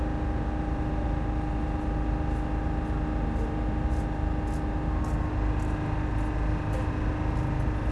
Berlin: Vermessungspunkt Friedelstraße / Maybachufer - Klangvermessung Kreuzkölln ::: 27.11.2013 ::: 13:35
27 November, ~14:00